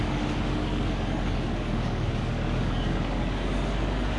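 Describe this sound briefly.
Diesel engine of a Thaco Forland truck loaded with acacia logs, running hard under load as it climbs a muddy track close by. Its note rises and falls with the throttle.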